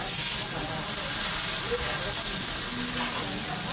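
Thick A5 Kobe beef steak sizzling on a hot steel teppanyaki griddle: the sizzle starts suddenly as the steak is laid down and then goes on steadily.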